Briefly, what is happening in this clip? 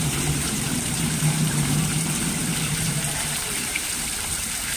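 Water spilling over the rim of a large granite fountain basin and splashing steadily into the pool beneath.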